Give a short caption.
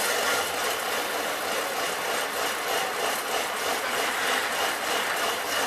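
Tatra 815 trial truck's diesel engine running steadily, with no revving, while the truck creeps along a steep side slope.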